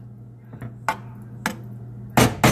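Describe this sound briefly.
Large metal spoon stirring thick meat sauce in a stainless steel pan, knocking against the pan now and then with sharp clicks.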